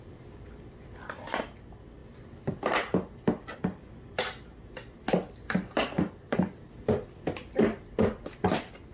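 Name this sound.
cutlery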